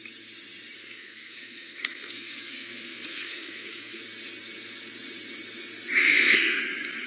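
Low, steady background hiss with a faint hum and a few faint ticks, then a short breathy rush of noise lasting under a second, about six seconds in.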